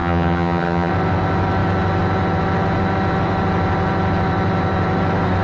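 Electric motors and propellers of a drone running steadily in flight, a loud, even hum with a whine of several steady tones, picked up close by the camera riding on the aircraft.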